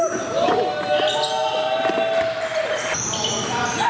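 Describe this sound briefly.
Live basketball game sound in a gym: the ball dribbling on the hardwood floor, short sneaker squeaks and players calling out to each other, all echoing in the hall.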